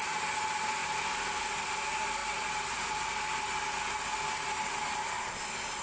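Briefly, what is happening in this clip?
Large vertical band saw running and cutting a thick wooden beam lengthwise: a steady, high whine over the rasp of the blade in the wood, hardly changing throughout.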